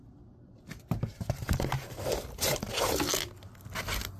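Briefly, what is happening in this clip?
Handling noise.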